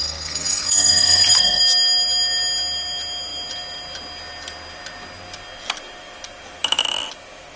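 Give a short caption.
Franz Hermle & Sohn Zaanse wall clock striking its bell.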